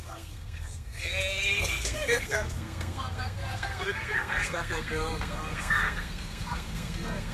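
Steady low drone of a school bus engine heard inside the cabin, with boys' voices talking over it from about a second in.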